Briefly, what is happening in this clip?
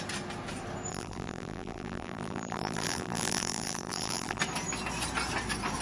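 Bulldozer's diesel engine running under load as it pushes stone, with frequent knocks and clatter from the machine and rock.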